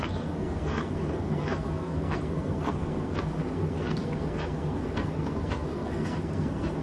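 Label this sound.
room tone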